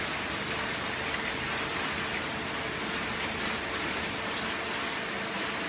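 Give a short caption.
Horizontal hydraulic waste-paper baler running.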